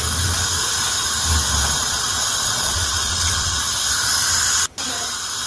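Pot of salted water boiling with fresh tortelloni in it on a gas hob: a steady low hiss with soft bubbling rumbles. The sound cuts out briefly about five seconds in.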